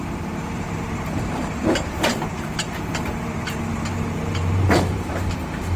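Truck diesel engine running under PTO load, driving the hydraulics of an IMT 5525 knuckle/telescopic service crane as the boom extends. The low steady hum grows heavier about four and a half seconds in. Several short sharp clicks and clunks from the crane sound over it, the loudest about five seconds in.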